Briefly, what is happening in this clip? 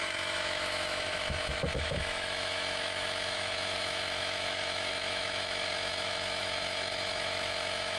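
Cordless rechargeable electric tyre inflator (portable air compressor) running steadily and loudly as it pumps air into a car tyre.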